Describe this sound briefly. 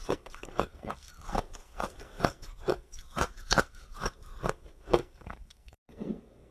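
Close-up chewing of crunchy frozen matcha ice.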